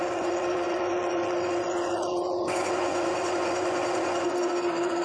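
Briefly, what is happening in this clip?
A power tool running steadily: a constant hum over a rough noise.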